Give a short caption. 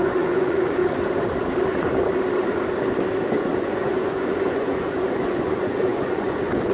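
CBTU Série 900 electric multiple unit running along the line, heard from aboard the car.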